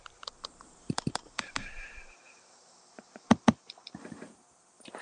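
Scattered light clicks and taps, with two louder knocks close together about three seconds in.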